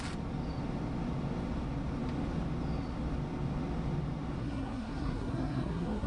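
A motor vehicle's engine running steadily nearby, with a low, even hum. Near the end comes a sudden burst of noise that trails off over about half a second.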